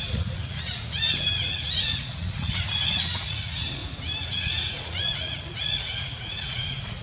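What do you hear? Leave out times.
Infant long-tailed macaques squeaking: a steady run of short, high, rising-and-falling squeaks, faint and repeated many times.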